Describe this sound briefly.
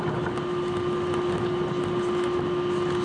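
Airbus A321 cabin while taxiing: a steady engine drone and rush of cabin air with a constant hum, heard from a window seat over the wing.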